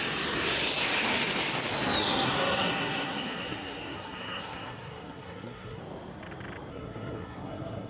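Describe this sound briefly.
Low-flying fighter jets passing overhead one after another.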